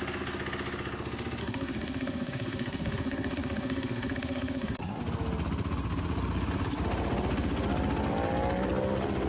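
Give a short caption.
Motorcycle engine running steadily at idle for most of the time.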